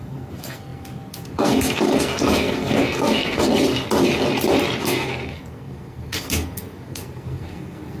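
Peanuts stirred with a metal slotted spoon in a metal kadhai: a dense rattling clatter of nuts and spoon scraping against the pan, starting about one and a half seconds in and lasting about four seconds, followed by a few separate clinks.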